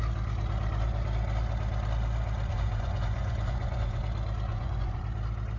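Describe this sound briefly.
Nissan SD33T turbo-diesel straight-six in an International Scout idling steadily just after a cold start following months of sitting, starting to smooth out.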